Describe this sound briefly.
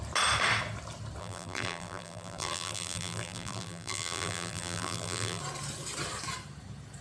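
A spatula stirring thick curry in a metal pot, knocking and scraping against the pot's sides with several sharp clinks.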